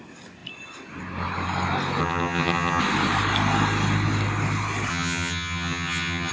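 A motor vehicle's engine running close by, coming up about half a second in and fading out near the end, over a steady hiss.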